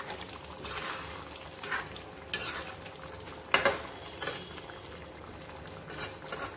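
A metal spoon stirring thick egg curry gravy in a metal kadhai, with irregular scrapes and clinks of spoon on pan, the loudest about three and a half seconds in, over the soft bubbling of the simmering gravy.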